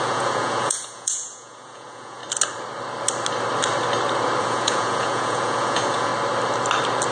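Metal and plastic parts of a Mitsubishi M000T20873 starter motor's brush holder and armature clicking as they are worked by hand. Two sharp clicks come a little over half a second in, then scattered light ticks, over a steady background hiss.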